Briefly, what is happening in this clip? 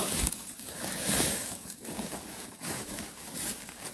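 Dry pine needles and soil rustling and crackling in irregular short bursts, with a few light knocks, as gloved hands dig around a pine mushroom wedged among rocks.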